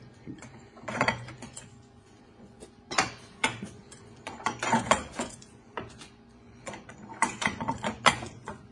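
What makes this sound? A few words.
ratchet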